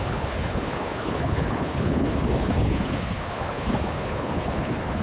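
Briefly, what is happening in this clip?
Traffic driving slowly through deep floodwater on a flooded highway: engines and tyres churning through water over a steady rushing hiss. The sound changes abruptly a few times between stretches.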